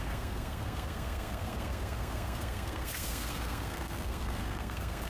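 Steady outdoor noise of rain and city traffic with a low rumble, and a short sharp hiss about three seconds in.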